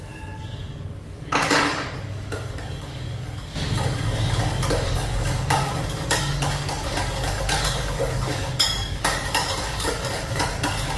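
Wire whisk beating curd and powdered sugar in a metal bowl: a quick, uneven run of clinks and scrapes against the bowl, starting about three and a half seconds in. There is one louder clatter about one and a half seconds in.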